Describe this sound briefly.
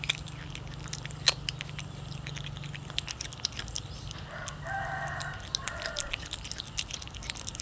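A cat chewing and biting into a raw fish.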